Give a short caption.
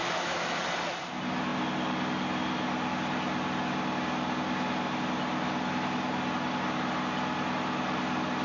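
Fire truck engine running steadily, a constant multi-pitched drone.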